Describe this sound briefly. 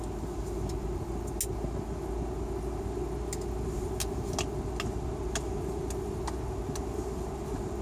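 Steady road and engine noise of a car driving at speed, heard inside the cabin: a continuous low rumble with scattered light ticks.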